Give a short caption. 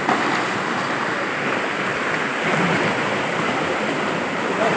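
Shallow stream flowing over stones and pebbles: a steady, even rush of water.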